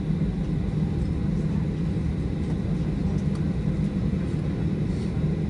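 Steady low rumble heard inside the cabin of a Boeing 737-800 taxiing after landing: its CFM56-7B engines at idle and the aircraft rolling along the taxiway.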